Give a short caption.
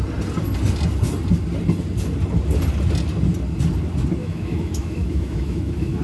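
Train in motion: a steady low rumble, with a few faint clicks scattered through it.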